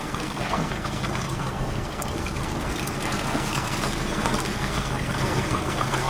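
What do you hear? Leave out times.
Sea water rushing and splashing against a catamaran's hull, over a steady low hum.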